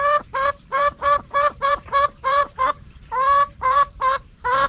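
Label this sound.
chicken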